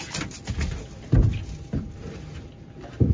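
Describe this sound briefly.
Irregular knocks, thuds and clatter of fishing gear being handled on a boat deck.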